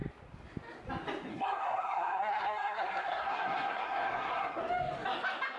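A voice holds one long, steady cry for almost four seconds, starting about one and a half seconds in. Audience laughter and scattered claps follow near the end.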